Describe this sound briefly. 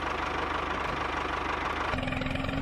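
Diesel tractor engine running steadily.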